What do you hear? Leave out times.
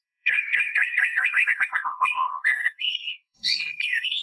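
White-rumped shama (murai batu) singing loud, rapid, varied whistled phrases broken by short pauses.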